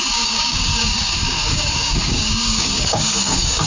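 Rumbling noise on a sport-fishing boat: irregular low thumps and knocks over a steady high hum, with a short higher knock about three seconds in.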